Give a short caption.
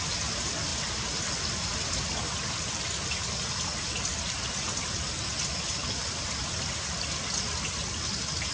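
Steady trickle of running water.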